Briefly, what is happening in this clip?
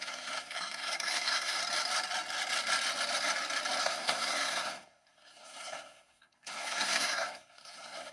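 Manual push reel mower's spinning cylinder blades cutting grass against the bed knife: a steady whirring rasp.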